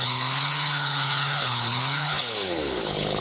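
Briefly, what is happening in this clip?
Two-stroke chainsaw cutting into the trunk of a small teak tree near its base.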